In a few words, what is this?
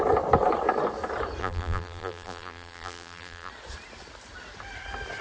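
windmill scarecrow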